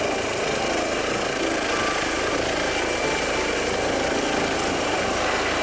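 Eurocopter EC135 air ambulance helicopter lifting off and climbing away. The turbine gives a steady, thin high-pitched whine over the dense, even rush of the rotors.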